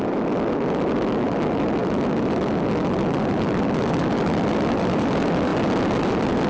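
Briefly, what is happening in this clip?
Long March 6A rocket's engines at liftoff and during the climb: a loud, steady rushing rumble with no change in pitch.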